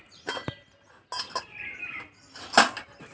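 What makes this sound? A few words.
cookware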